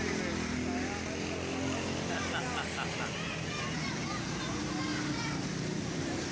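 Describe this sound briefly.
Several motorcycle engines and a quad bike running as they ride slowly past, with a crowd talking and calling out throughout.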